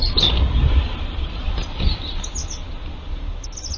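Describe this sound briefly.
Tits calling: short high chirps and call notes repeated in scattered bursts.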